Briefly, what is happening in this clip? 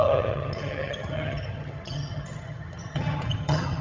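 Volleyball players shouting and cheering in a gym, with a run of quick claps and several sharp bounces of the volleyball on the hardwood court, echoing in the hall.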